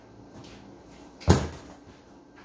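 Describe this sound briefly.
Handling of wire and hand tools: quiet rustling.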